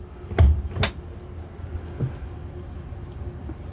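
Two sharp knocks about half a second apart, the first louder with a low thump, then a faint tap: the motorhome's interior furniture being handled.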